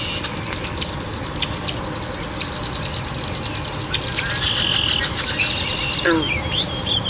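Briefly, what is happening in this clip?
Small birds singing and calling.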